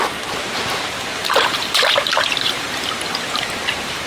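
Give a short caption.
Shallow stream water splashing and trickling in irregular bursts as hands rinse seafood in it and legs wade through it, over a faint steady running-water hiss.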